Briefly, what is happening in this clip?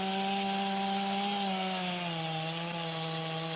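Ported 70cc two-stroke chainsaw running at full throttle while cutting firewood.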